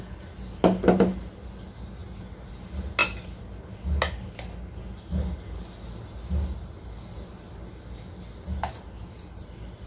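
Kitchen utensils clinking and tapping against steel and ceramic bowls as cake batter is spooned into a cake pan: a quick cluster of knocks about half a second in, a sharp ringing clink near the middle, then a few softer, scattered taps.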